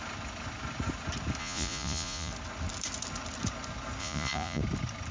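Heavy steel chain clinking and rattling as it is handled and hooked up, with many sharp metallic clinks, over the low steady running of a backhoe loader's diesel engine.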